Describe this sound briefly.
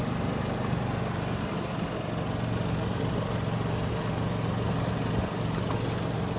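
A gas Club Car golf cart's small engine running while the cart drives along.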